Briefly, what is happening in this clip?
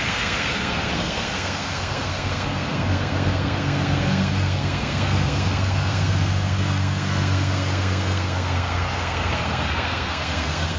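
Cars and pickups driving through deep floodwater on a road, tyres hissing and throwing up spray in a steady rush of water noise.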